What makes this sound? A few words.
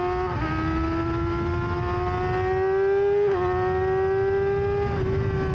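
race car engine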